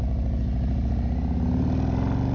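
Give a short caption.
Harley-Davidson V-twin motorcycle engine running while riding, heard from the rider's seat.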